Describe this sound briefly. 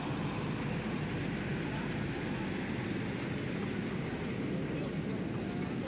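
Zoo toy train running past with its open passenger carriages: a steady noise of the train and its wheels on the rails.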